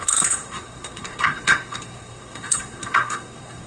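Ratchet wrench clicking as it tightens the nut on a toilet's T-bolt, drawing the bowl down onto its wax ring in small increments: a quick run of clicks about a third of a second in, then a few single clicks.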